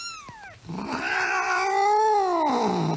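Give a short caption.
A short high mew.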